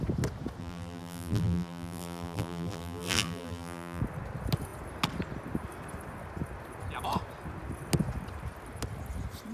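Soccer balls being struck and stopped in a goalkeeper drill: several sharp thumps at uneven intervals.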